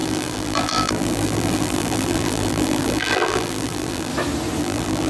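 Minced meat and potato chunks sizzling in a metal kadai while a spoon stirs and scrapes through them, over a steady low hum. The spoon clinks against the pan with a short ring about half a second in, and louder just past halfway.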